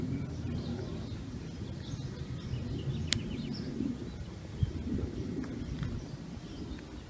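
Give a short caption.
Outdoor ambience.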